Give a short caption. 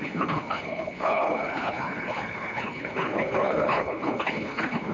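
A foxhound and a beagle scrambling about on a bed over a person, making excited dog noises amid rustling bedding.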